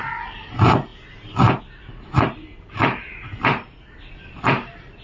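Kitchen knife cutting ginger finely on a cutting board: about seven separate knife strokes, slow and unevenly spaced.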